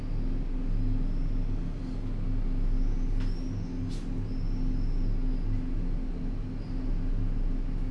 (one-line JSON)
{"title": "El Barri Gòtic, Barcelona, Spain - Airco Resonance", "date": "2000-08-13 14:05:00", "description": "Airconditioning from the Ajuntamento resounding in courtyard. Swallows.\nTelinga stereo mic without reflector", "latitude": "41.38", "longitude": "2.18", "altitude": "30", "timezone": "Europe/Madrid"}